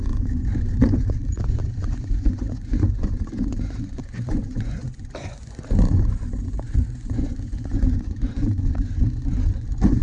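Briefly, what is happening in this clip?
Steady rumble of wind on the microphone and knobby cyclocross tyres rolling over rough, bumpy grass, broken by frequent clatters and knocks as the bike jolts over the ground.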